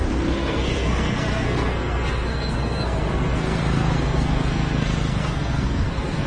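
Steady road noise from riding through traffic in an open vehicle: a low engine hum with wind rumble on the microphone.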